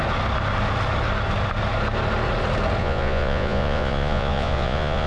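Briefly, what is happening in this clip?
Adventure motorcycle under way on a dirt road. The engine runs at a fairly steady pitch over a constant rush of wind and road noise.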